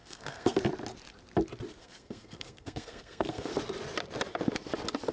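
Thin plastic bottle crackling and crinkling in irregular bursts as it is squeezed and handled, with a plastic bag rustling.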